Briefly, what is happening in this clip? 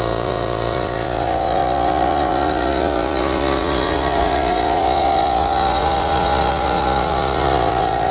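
Craftsman 1.5 hp, 3-gallon direct-drive, oil-lubricated air compressor running with a loud, steady drone as its pump builds tank pressure toward the roughly 120 psi cut-out.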